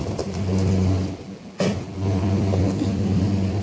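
Tarot cards being shuffled and handled, soft card slides and light flicks, over a steady low hum that dips briefly and comes back abruptly a little before two seconds in.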